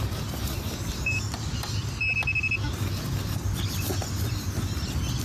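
Handheld metal detector pinpointer probing in loose soil: a short high beep about a second in, then a longer, slightly stuttering high beep a second later, signalling metal close to its tip. A single sharp click comes between the beeps, over a low steady rumble of handling noise.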